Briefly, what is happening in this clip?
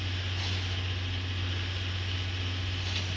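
C11 steam locomotive standing at the platform, giving off a steady low hum with an even hiss over it.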